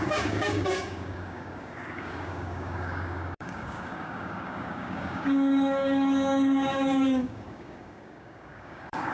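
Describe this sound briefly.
Motorway traffic with a lorry engine humming, broken by a rapid string of short higher-pitched horn toots.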